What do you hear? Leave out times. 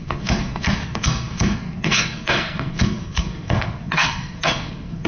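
Chef's knife chopping fresh mint leaves on a white plastic cutting board.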